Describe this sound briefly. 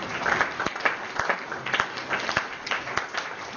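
A small group of people applauding, many quick irregular hand claps.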